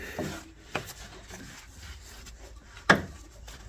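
Gloved hand rubbing and pushing wiring into place against the car's rear suspension, with scraping near the start and two sharp clicks, the louder one about three seconds in.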